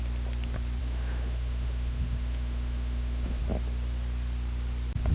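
Steady low hum made of several evenly spaced tones, unchanging throughout, with a couple of faint soft ticks.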